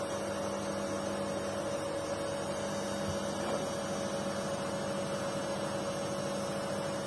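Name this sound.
washing machine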